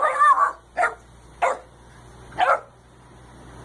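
A dog barking: one longer bark at the start, then four short single barks spaced about a second apart.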